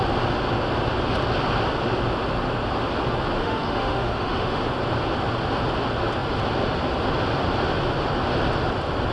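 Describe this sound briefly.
Steady road and wind noise heard inside a vehicle cabin cruising at highway speed, with a low rumble from the tyres and drivetrain.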